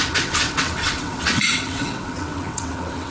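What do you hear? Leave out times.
A knife clicking and knocking against a plate while cutting battered Spam cheese bites: a quick run of light clicks with a couple of sharper knocks.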